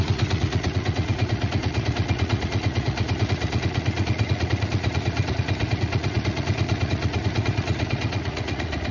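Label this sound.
boat engine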